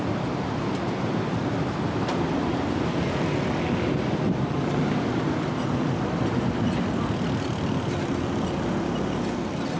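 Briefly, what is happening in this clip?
Steady road-traffic noise from a city street.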